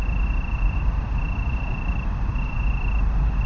Köln Stadtgarten, place revisited a year later, attracted by the gentle sound of the crickets, further: a rain, bicycles, pedestrians, traffic
(Sony PCM D50, Primo EM172)
16 August 2016, ~22:00